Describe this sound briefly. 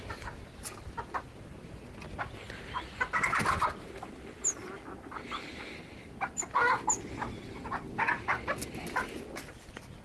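Backyard chickens clucking and calling while a rooster chases the hens.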